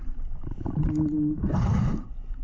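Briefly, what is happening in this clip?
Sea water slapping, splashing and gurgling around a camera held at the surface in choppy waves, the sound dulling and surging as it dips under and breaks out again.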